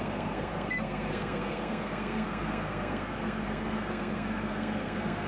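Vacuum pumps of a Cressington 308R carbon coater running with a steady hum while the bell jar is pumped down. A short high beep about half a second in.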